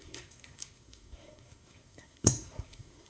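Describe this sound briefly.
Light scattered rustles and taps of a cat moving about in a cardboard box among plastic-wrapped chrome exhaust parts.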